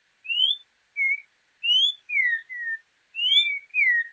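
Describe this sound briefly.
João-pinto (orange-backed troupial) singing.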